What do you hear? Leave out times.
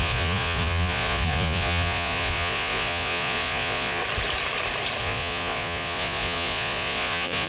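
Masala-marinated fish frying in hot oil: a steady, dense sizzle.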